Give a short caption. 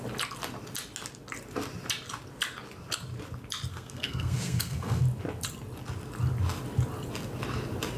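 Close-up chewing and crunching of a candy apple: bites through the hard red candy coating and crisp apple flesh, with many small irregular crackles.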